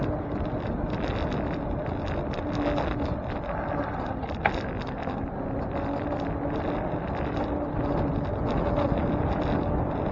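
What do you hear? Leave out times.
Wind rushing over the microphone of a bicycle-mounted camera while riding, with tyre and road noise underneath.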